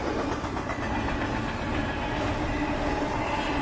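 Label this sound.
freight train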